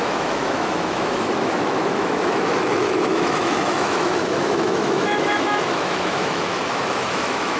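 Road traffic noise of passing cars, swelling in the middle as vehicles go by. About two-thirds of the way in a car horn gives three quick short beeps.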